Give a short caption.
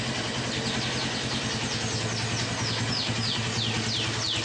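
Honda Tiger Revo (GL200R) 200 cc single-cylinder four-stroke engine idling smoothly and steadily.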